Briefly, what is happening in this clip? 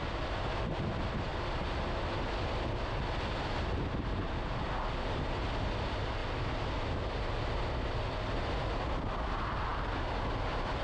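Steady wind buffeting the microphone at riding speed, with the Honda ADV 350 scooter's single-cylinder engine running underneath.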